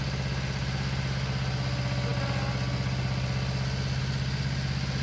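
Miniature railway diesel locomotive's engine running with a steady low throb as the train moves off slowly.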